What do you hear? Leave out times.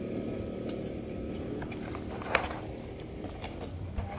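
Mountain bike riding over a rough dirt trail: rumbling tyre and ride noise with sharp knocks and rattles as the bike hits bumps.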